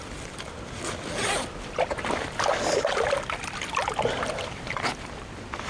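A zip being pulled in several short, jerky runs, with rustling of fabric, loudest about halfway through.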